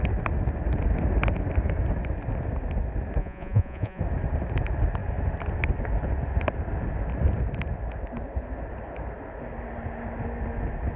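Cabin noise of a moving road vehicle: a steady low rumble of engine and tyres, with many small rattles and clicks scattered through it.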